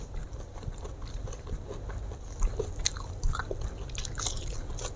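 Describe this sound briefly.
Close-miked chewing and crunching of crispy fried chicken, rice and raw vegetables.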